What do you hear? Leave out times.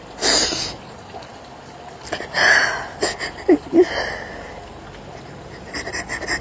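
A woman weeping into her hands: irregular sniffs and gasping breaths.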